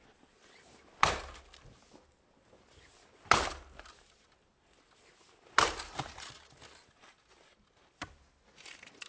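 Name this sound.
impact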